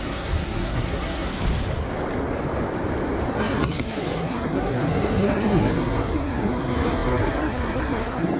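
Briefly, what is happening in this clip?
Churning whitewater of a big river rapid, with waves splashing over and against a kayak's bow, steady throughout and mixed with some wind on the microphone.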